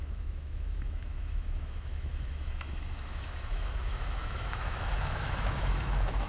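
Wind buffeting the microphone in a steady low rumble, with a rushing noise that grows louder from about three and a half seconds in.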